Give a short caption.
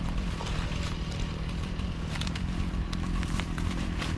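Chainsaw engine running steadily.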